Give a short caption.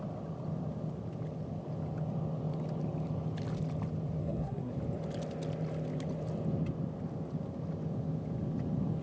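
A boat motor running with a steady hum, gradually getting louder, with a few short clicks and knocks in between.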